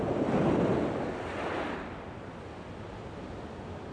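Wind blowing on the shore, swelling in a gust over about the first two seconds, then settling into a steady rush.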